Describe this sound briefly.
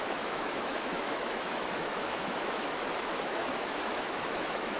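Steady, even rushing of water, like a fast stream or waterfall, with no distinct splashes.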